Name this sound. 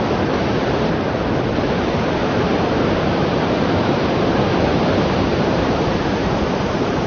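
ocean waves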